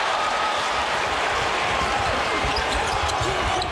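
Basketball arena crowd noise during live play, with a few basketball bounces on the hardwood court.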